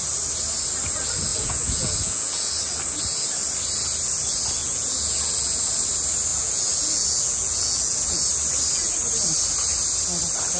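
A chorus of cicadas drones in a steady high-pitched hiss, with a faint repeating pulse beneath it. A brief low thump comes about one and a half seconds in.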